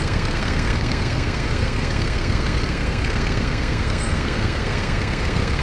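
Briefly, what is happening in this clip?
Steady outdoor noise with tractor engines running in the distance.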